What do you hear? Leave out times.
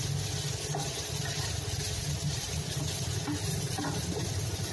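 Wooden spatula stirring and scraping diced boiled plantain in a nonstick frying pan, with scattered light taps against the pan, over a soft steady sizzle as the mixture is sautéed dry.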